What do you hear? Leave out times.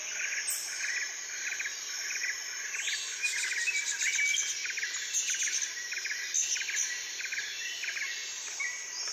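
Rainforest ambience: many birds calling and chirping over a steady high insect buzz.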